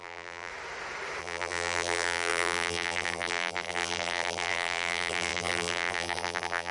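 Passenger train passing at speed close by: the sound builds from a distance, is loudest from about two and a half seconds in, holds for several seconds as the coaches go by, then fades near the end.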